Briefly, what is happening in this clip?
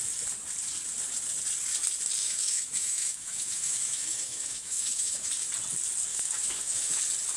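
Pigs in a pen grunting and shuffling on wet concrete, over a steady high-pitched hiss.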